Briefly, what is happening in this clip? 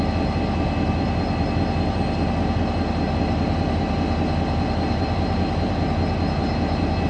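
DFB-class diesel-electric locomotive idling steadily at a standstill, a constant low engine hum with steady whining tones above it.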